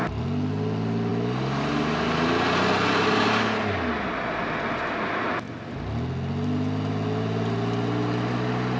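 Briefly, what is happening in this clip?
Pontiac Grand Am's 3.4-litre V6 heard through its stock exhaust (stock muffler, resonator and high-mileage catalytic converter) from the rear bumper while driving. The engine note climbs in pitch as the car accelerates, drops back sharply a few times and climbs again.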